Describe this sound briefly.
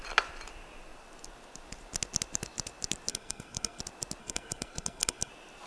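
Plastic mechanical keyboard switch being handled with the fingers right at the microphone: scratching.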